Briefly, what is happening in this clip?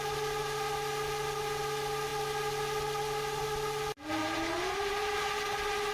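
Homemade radial brushless motor with copper-wound coils, driven by a BLDC controller and spinning a propeller, running with a steady electric whine.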